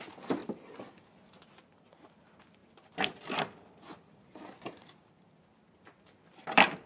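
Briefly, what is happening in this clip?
Firewood being thrown into the firebox of a wood-fired train kiln, pieces landing with sharp wooden clatters against the brick and the burning wood. There are about five knocks.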